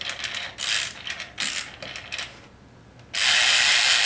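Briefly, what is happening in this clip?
Plastic handling clicks as Mr. Pop's head is pushed down into the tub and the timer button is pressed and turned.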